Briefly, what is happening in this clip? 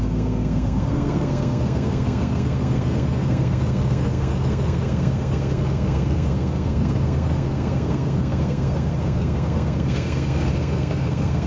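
Volvo B7TL double-decker bus's diesel engine and drivetrain heard on board while under way, with the whining note that bus enthusiasts call a 'hoover'. The pitch steps as it changes gear a couple of times.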